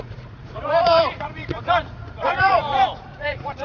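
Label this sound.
shouting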